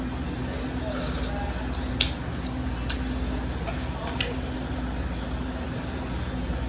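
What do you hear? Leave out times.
Hands picking sushi out of a clear plastic takeout tray: a handful of short, sharp clicks of the plastic, spread out, over a steady low hum in the room.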